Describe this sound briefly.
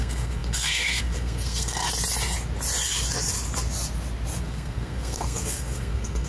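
Stack of printed paper sheets handled and flipped through.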